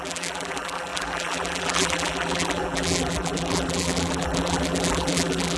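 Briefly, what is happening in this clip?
Ocean surf breaking and washing up a sandy beach.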